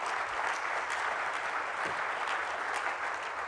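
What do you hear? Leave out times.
Audience applauding.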